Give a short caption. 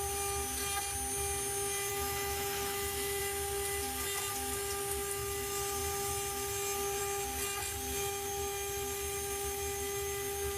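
Woodworking CNC router spindle running with a small engraving bit, carving a pocket into a wood panel: a steady whine over the noise of the cut.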